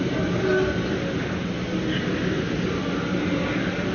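Steady background noise, low and rumbling, with faint, distant voices murmuring in it.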